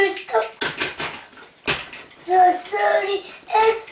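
A child's high voice vocalizing in short, broken phrases, half speaking and half singing, with a few sharp clicks in between.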